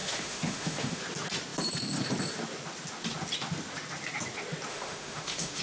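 Golden retriever puppies playing, faint scuffling and patting on a blanket, with one brief high squeak about one and a half seconds in.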